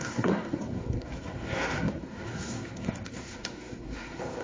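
Workshop handling noises: one sharp knock about half a second in, then shuffling and rustling as a wooden cabinet door frame is picked up and carried.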